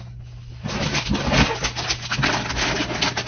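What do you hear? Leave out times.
Crinkling and rustling of plastic popcorn snack bags being handled and set into a clear plastic bin on a wire shelf, with short pauses and occasional light knocks.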